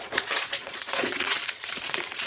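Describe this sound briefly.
Packaging crinkling and crackling in irregular bursts as a small package of pumpkin-shaped potpourri is handled and opened.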